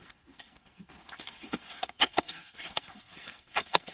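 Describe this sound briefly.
Hand hoe chopping and scraping into hard dry clay soil, a dense run of quick sharp strikes.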